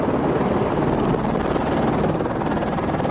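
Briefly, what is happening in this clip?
Turbine helicopter running on the ground, heard from inside the cabin: a steady loud rush of rotor and engine noise with a thin, high turbine whine held on one pitch.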